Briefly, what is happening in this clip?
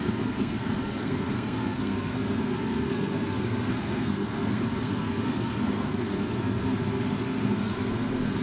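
A steady mechanical hum from workshop machinery.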